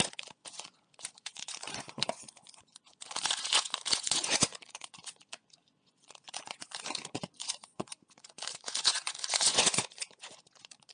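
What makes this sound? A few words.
card pack wrapper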